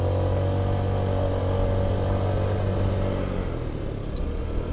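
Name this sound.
scooter engine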